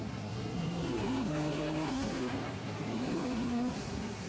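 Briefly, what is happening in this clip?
Several Brisca F1 stock cars' V8 engines racing round the oval, the engine note rising and falling as cars accelerate and pass.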